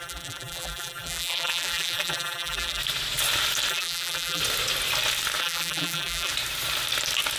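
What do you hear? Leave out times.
Rehydrated sunchoke (Jerusalem artichoke) chips deep frying in hot raccoon fat in a small cast iron skillet.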